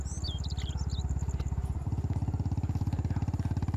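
Motorcycle engine running with an even, rapid beat of firing pulses as the bike rides along, growing louder about two seconds in as it comes closer.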